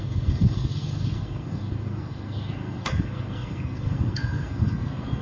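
Outdoor ambience: faint bird chirps over a steady low hum, with a sharp clink about two and a half seconds in and a short ringing tick a second and a half later.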